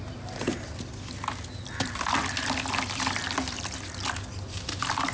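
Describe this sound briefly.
A lump of dry earth crumbled by hand into a bucket of water: fine grains and bits sprinkling onto the water surface with a steady hiss and irregular small ticks and splashes.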